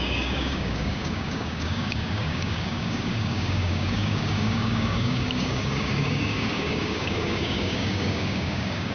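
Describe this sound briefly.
Busy road traffic: a steady rumble of passing engines.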